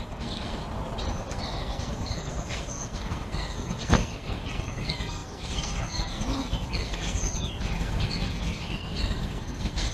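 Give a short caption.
Many small birds chirping and calling over a steady low rumble of road traffic.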